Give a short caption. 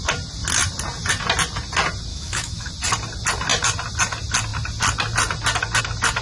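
Hand socket ratchet clicking as a fastener on a mower engine is worked.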